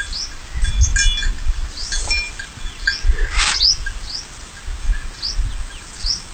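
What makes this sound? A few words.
bird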